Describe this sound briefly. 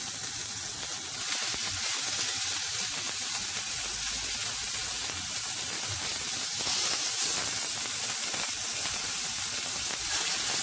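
Slices of red meat frying in hot oil in a pan, a steady loud sizzle as more pieces are laid in.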